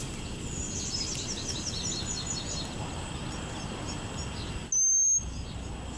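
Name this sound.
songbird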